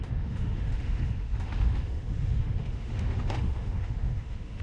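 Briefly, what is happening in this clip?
Wind buffeting the microphone of a Trek Fuel EX 8 mountain bike descending a dirt trail, with the steady rush of the ride and small ticks and rattles from the bike.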